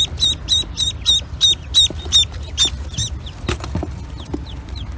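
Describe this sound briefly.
Duckling peeping.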